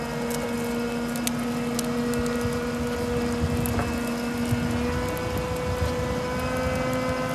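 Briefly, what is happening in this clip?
Wheel loader running under load as it pushes brush and soil with a front-mounted dozer blade.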